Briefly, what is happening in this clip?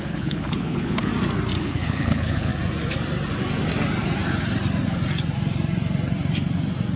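Steady low rumble of passing road traffic with faint voices in the background.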